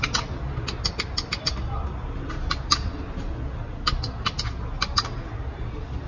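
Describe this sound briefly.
Plastic buttons of a master power window switch clicking as a thumb presses them, in quick runs of several sharp clicks with short gaps between the runs.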